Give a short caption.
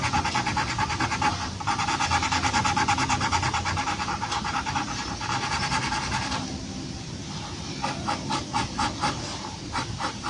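Graphite pencil scratching on paper in short back-and-forth hatching strokes, over a steady background hum.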